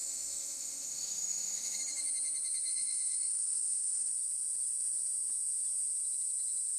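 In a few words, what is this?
insects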